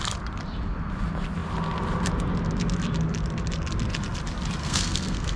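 Rustling and light crackling in grass and dry fallen leaves, many small sharp ticks close together, over a steady low background hum.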